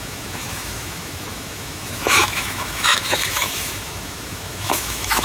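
Gloved hands handling a cardboard cologne box, otherwise near silence: a few faint short rustles and scrapes about halfway through, and a light tap about a second before the end.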